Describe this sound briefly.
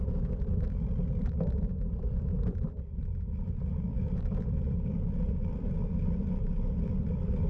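Cyclocross bike ridden hard off-road: loud rumble of tyres and wind on the microphone, with frequent rattles and clicks from the bike over rough ground.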